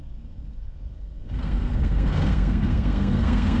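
Single-cylinder engine of a Hero XPulse 200 dirt bike running with a low rumble, then getting louder about one and a half seconds in as the rider opens the throttle on the dirt track, with a rush of noise over the engine.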